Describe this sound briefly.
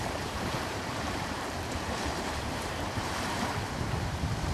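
Ocean surf.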